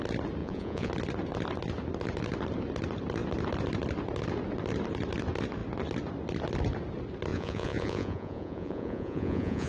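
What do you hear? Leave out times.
Fireworks and firecrackers going off in a dense, continuous rapid crackle of bangs and pops.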